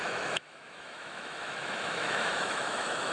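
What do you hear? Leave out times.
Steady rush of a small waterfall splashing down rock steps into a pool.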